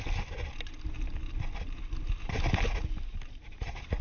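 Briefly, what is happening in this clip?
Mountain bike descending a rough gravel trail: tyres rolling and crunching over loose stones, with frequent knocks and rattles from the bike over bumps. Wind rumbles steadily on the action camera's microphone.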